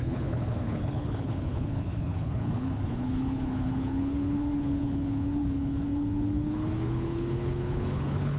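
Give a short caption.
Dirt-track stock car's engine heard from inside the cockpit at racing speed, running between about 4,800 and 5,900 rpm.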